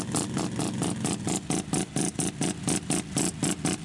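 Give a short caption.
ATV engine running at a lumpy, pulsing idle.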